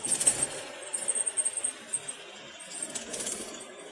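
Car driving over a flyover, heard from inside the cabin: road and engine noise with quick clicks and rattles, louder in the first couple of seconds.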